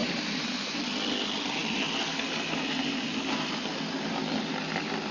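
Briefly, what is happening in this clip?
Computer-controlled analog model railway running: a steady engine-like rumble with a low hum, the locomotive sound that the control computer generates and plays through the baseboard.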